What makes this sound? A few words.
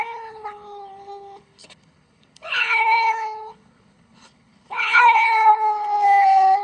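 cat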